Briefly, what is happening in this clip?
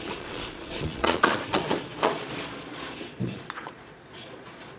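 A few irregular clicks and knocks of small objects being handled, over a faint steady low hum.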